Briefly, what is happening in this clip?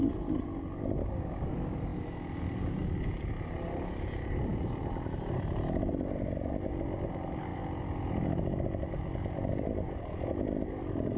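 2019 Beta Xtrainer's two-stroke engine running under way on a dirt ride.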